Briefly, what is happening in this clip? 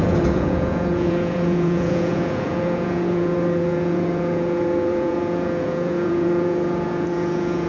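Hydraulic metal scrap baler running, a steady multi-pitched hum from its hydraulic power unit.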